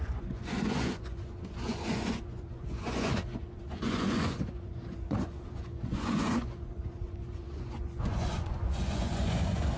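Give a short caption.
Thick felt sound-deadening padding being pulled and torn away from the back of an old car carpet.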